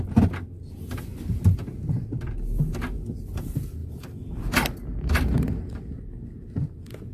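Scattered knocks and clicks, about six, over a low steady rumble inside a car.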